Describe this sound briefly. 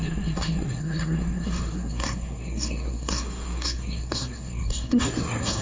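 A car approaching along the road.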